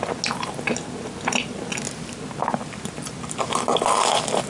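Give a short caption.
Biting and chewing a deep-fried Japanese curry bread (kare pan): crisp crunches of the crispy breaded crust in repeated clusters, with quieter chewing between.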